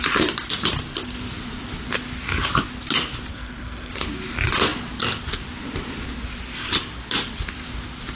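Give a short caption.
Tarot cards being handled and laid down one at a time onto a spread.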